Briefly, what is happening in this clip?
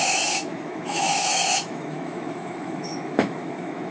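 Light clicks and clinks of small parts being handled during work on a baitcasting reel.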